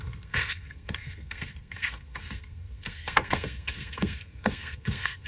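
Flat paintbrush brushing matte medium over a paper napkin laid on paper: faint, irregular soft scratchy strokes.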